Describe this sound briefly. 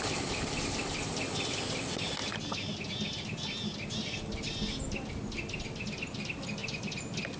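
Small birds chirping in a snowy pine forest: short high calls repeated in quick runs.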